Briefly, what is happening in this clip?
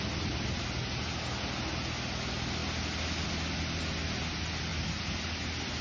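PDQ LaserWash 4000 touchless car wash spraying high-pressure water from its overhead arm onto a car.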